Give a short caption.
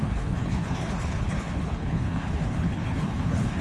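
Freight cars of a CSX manifest train rolling steadily past over the rails: a continuous low rumble of wheels and car bodies.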